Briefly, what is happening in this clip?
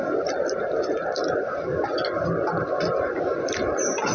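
Fingers clicking and scraping on steel plates as people eat rice by hand, over a steady background hiss.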